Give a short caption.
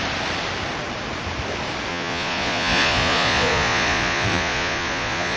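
Sea surf washing and splashing against the foot of a rocky cliff.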